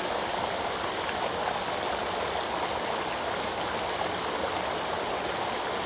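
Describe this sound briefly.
A shallow brook babbling over rocks and gravel: an even, unbroken rush of water.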